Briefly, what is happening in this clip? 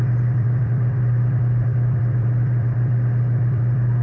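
A steady low hum with no pauses or changes in level, which sits under the lecture audio.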